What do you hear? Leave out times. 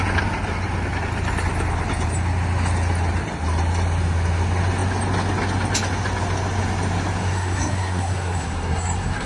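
Heavy earthmoving machine's diesel engine running with a steady low drone that dips briefly a few times.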